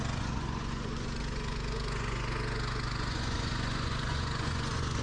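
Brand-new Lumag plate compactor's small petrol engine running steadily just after being pull-started, a loud, even, rapid pulsing.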